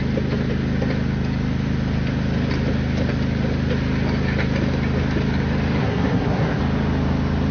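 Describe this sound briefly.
Riding lawn mower engine running at a steady speed, its pitch held constant.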